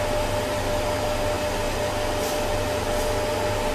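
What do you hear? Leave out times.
Electro-hydraulic power unit of a Phoenix PA-7335 in-floor scissor lift running steadily as the twin platforms rise, a motor hum with a steady whine.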